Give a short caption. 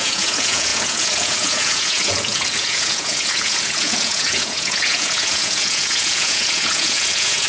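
Kitchen tap running in a steady stream into a stainless steel sink, the water splashing over hands and hard-boiled eggs being peeled in a plastic colander.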